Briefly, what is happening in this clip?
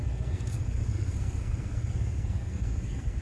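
Steady low road rumble of a motorcycle ride through city traffic.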